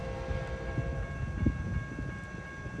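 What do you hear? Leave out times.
Sounder commuter train's horn sounding for a grade crossing.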